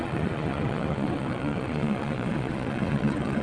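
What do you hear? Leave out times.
Sonalika DI 740 III tractor's diesel engine running steadily as the tractor drives closer, pulling a brick-making machine.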